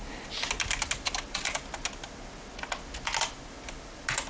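Computer keyboard typing: several short runs of key clicks separated by brief pauses, with two sharper single keystrokes near the end.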